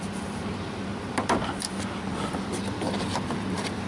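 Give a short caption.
Plastic trim removal tool prying at the interior door trim panel of a 2013 Toyota RAV4, giving a few sharp plastic clicks and scrapes.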